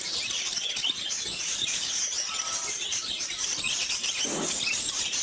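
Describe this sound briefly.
A flock of caged budgerigars chattering: a dense, continuous mass of high chirps and warbles, with a few lower, gliding calls standing out now and then.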